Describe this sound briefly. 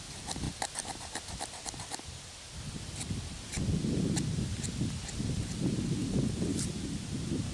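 Scraping strokes of a multi-tool's awl across wood, raising fuzz shavings.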